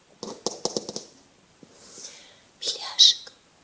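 Soft whispered speech in two short bursts, about half a second in and about three seconds in, with quiet between.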